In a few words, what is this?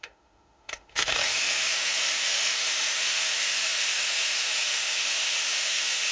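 power ratchet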